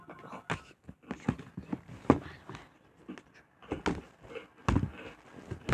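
Close handling noise of slime and a plastic slime container: irregular wet squishes and sharp clicks, with about five louder snaps spread through.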